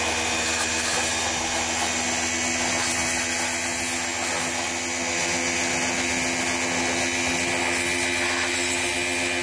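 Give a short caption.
Pressure washer running, its gun spraying a jet of water onto a car's door sill: a steady motor hum under the hiss of the spray.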